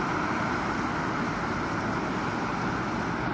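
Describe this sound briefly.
Steady road traffic on wet roads.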